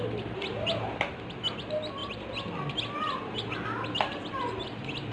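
Baby chicks peeping: short, high chirps that slide down in pitch, about three or four a second.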